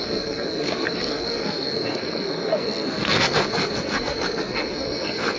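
Crickets trilling steadily at night over the low, steady hiss of a shallow stream. A little over three seconds in comes a short scraping, splashing burst from a fish and knife being handled at the water's edge, with a few faint ticks around it.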